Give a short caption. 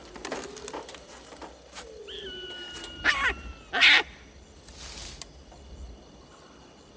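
Scattered animal cries over a quiet background.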